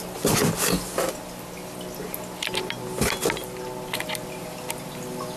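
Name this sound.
cardboard box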